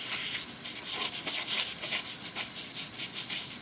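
Pen writing on paper: faint, quick scratching strokes as a word is written out by hand.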